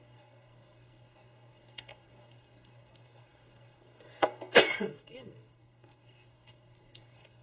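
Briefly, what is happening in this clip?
Scattered small clicks and taps of nail polish bottles and nail-art tools being handled on a tabletop, over a steady low hum.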